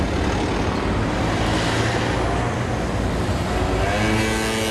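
A motor vehicle passing close by in street traffic, with a steady low rumble. About four seconds in its engine note rises in pitch as it accelerates, then holds.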